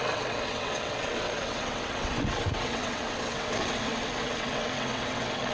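Klutch 4x6 metal-cutting bandsaw running with no load, its motor and turning blade wheels making a steady hum, with the blade tracking just adjusted to run true. Two dull thumps come about two seconds in.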